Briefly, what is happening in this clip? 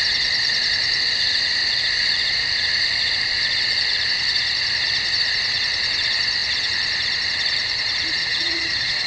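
A steady chorus of night insects, trilling at several pitches at once. Over it an owl gives low hoots in short runs of three or four, several times.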